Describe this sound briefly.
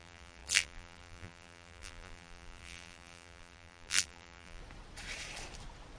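Thin metal chain on a wooden tabletop, moved by a fingertip.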